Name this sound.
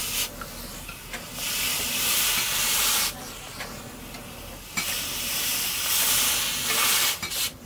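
quenching steel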